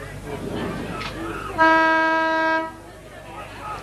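Football ground siren giving one steady, horn-like blast of about a second, signalling the start of the second quarter, over crowd chatter.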